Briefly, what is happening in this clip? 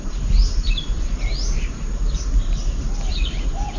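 Small birds chirping and calling at a garden bird table.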